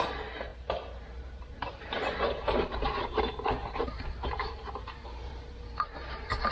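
Irregular clicks, knocks and rubbing from metal parts of an open GM 7.5 rear differential being handled by hand.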